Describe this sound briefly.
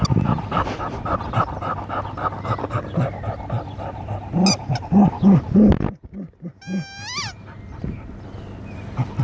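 A cocker spaniel chewing a red rubber squeaky ball, squeezing out quick runs of high squeaks that bend in pitch.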